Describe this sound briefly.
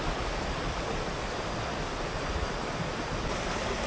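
Steady rushing of a waterfall's flowing water, an even hiss with no breaks.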